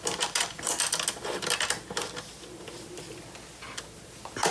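Hand screwdriver driving a screw into the threaded mounting hole on the back of a monitor, giving a quick run of small metallic clicks in the first two seconds that then grows quieter. One sharper knock comes just before the end.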